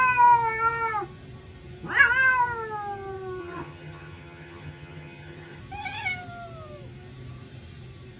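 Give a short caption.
Domestic cat yowling in a standoff with another cat: a run of long, drawn-out moans.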